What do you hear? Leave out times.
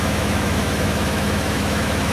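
1998 Morbark 1300 tub grinder's diesel engine running steadily, a constant low hum that does not change.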